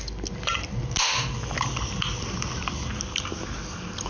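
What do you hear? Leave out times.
A few sharp clicks and taps from an aluminium Coca-Cola can being handled and cracked open, with quiet chewing sounds between them.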